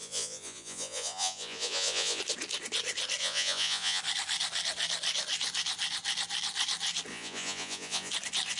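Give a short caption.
Toothbrush scrubbing teeth with rapid back-and-forth strokes.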